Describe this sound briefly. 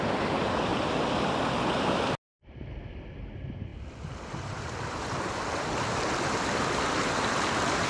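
Rushing river water: a steady, even roar of current.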